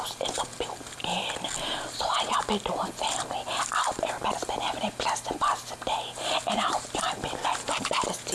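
A woman whispering close to the microphone, with small sharp clicks between the words.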